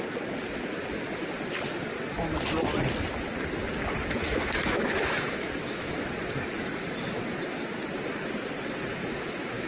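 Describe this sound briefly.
Steady rush of a river's current.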